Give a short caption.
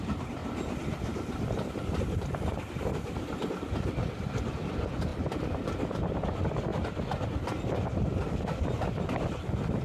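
Railway coaches of a steam-hauled train running on the line, heard from an open carriage window: a steady rumble of wheels on the track with a constant run of clicks over the rail joints.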